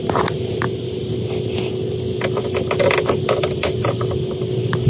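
Crinkling plastic bags and sharp clicks of hard plastic toy parts being handled and unwrapped, busiest around the middle, over a faint steady hum.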